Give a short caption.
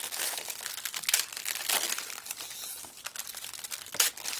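Foil trading-card pack wrappers from Panini Optic Hybrid basketball boxes being torn open and crinkled, in quick irregular bursts.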